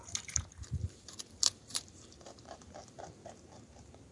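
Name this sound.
rabbit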